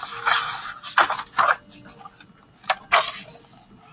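A picture book's pages being turned and the book handled: a rustle of paper, then a few sharp paper flaps about a second in and again near three seconds.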